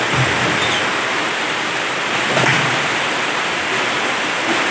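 Steady rushing noise of muddy floodwater, with a single knock about two and a half seconds in.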